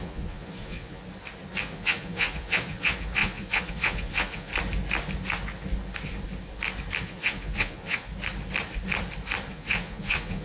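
Hands working a foot in a reflexology massage: faint, rhythmic slick rubbing clicks of skin on skin, about three a second, in two runs with a short pause between them.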